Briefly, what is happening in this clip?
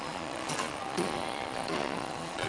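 Small high-speed hydraulic press working in production, with a steady machine hum and several sharp metallic clanks from the press strokes and the metal parts being loaded and removed.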